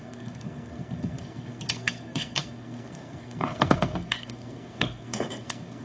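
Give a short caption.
A cooking utensil clinking and scraping against a nonstick frying pan in quick clusters of taps as chopped onion is tipped into the oil and stirred.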